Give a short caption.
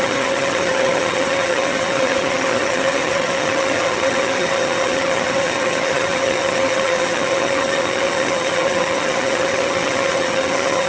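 Air blower running steadily, a constant whine over the rush of air blown out through its tube.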